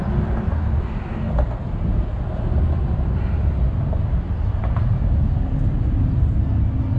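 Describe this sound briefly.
Steady city road traffic with a heavy low rumble.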